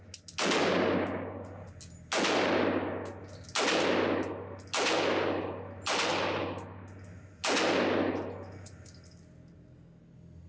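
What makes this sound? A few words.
rifle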